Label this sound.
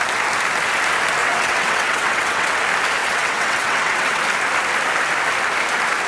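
audience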